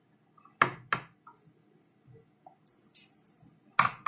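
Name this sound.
spatula and bowl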